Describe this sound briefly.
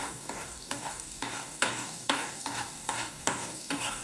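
Eggs frying in butter in a frying pan, sizzling steadily.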